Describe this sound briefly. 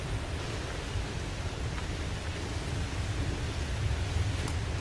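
Steamboat Geyser erupting: a steady rush of water and steam jetting out, with spray falling back like heavy rain.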